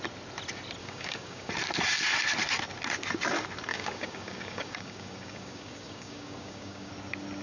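A burst of crackling, rustling noise close to the microphone for about two seconds. From about halfway on comes a faint steady drone that slowly grows, the engine of a crop-spraying airplane passing high overhead.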